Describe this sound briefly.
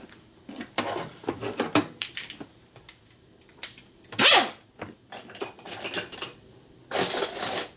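Small metal parts and tools clinking and knocking on a steel workbench while the rocker shaft nut is fitted to an aluminium Harley-Davidson Sportster Ironhead rocker box.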